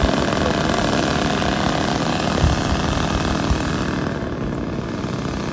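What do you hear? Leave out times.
Small gasoline engines of a radio-controlled Cessna 337 push-pull twin model running as it taxis.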